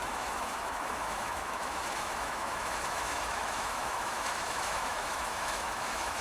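Old 1989 firework fountain burning, a steady rushing hiss as it sprays glittering sparks, with a few faint crackles in the second half.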